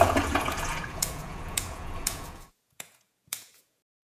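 Toilet flushing: a rush of water with a few sharp ticks over it, fading out about two and a half seconds in, followed by two faint clicks.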